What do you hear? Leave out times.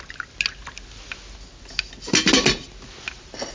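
Water poured from a kettle into a cup.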